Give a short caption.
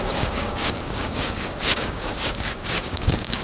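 An electric train passing along the track.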